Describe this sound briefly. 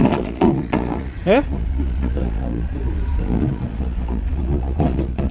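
A man's voice close to the microphone.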